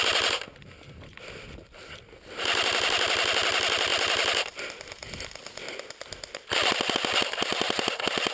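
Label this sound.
airsoft gun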